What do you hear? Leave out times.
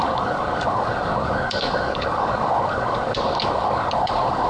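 Small sharp clicks and scrapes of a screwdriver working in behind a glued-on stator on an engine case, prying it loose. The clicks come a few at a time.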